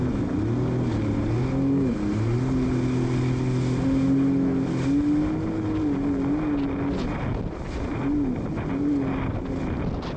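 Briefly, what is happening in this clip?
Jet ski engine running hard at speed, its pitch rising and falling again and again, over a steady rush of wind and water.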